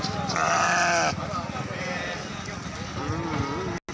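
A goat bleats once loudly, a wavering call starting about half a second in and lasting under a second; men's voices follow near the end.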